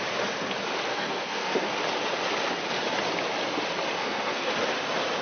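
Steaming hot-spring mud pool venting and churning: a steady rushing hiss without distinct pops.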